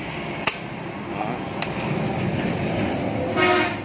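A vehicle horn gives one short, steady beep near the end, the loudest sound here, over a steady background hum. Two sharp clicks come earlier, about a second apart.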